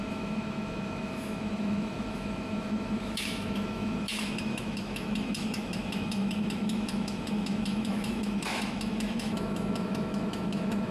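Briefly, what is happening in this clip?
Desktop laser spot welder running with a steady hum from its cooling.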